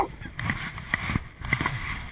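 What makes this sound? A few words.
dog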